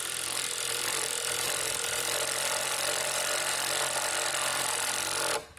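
Cordless impact driver with a 5/8 socket hammering a serrated lag bolt into a treated wooden post without a pilot hole. It runs loud and steady, then stops abruptly near the end as the bolt seats.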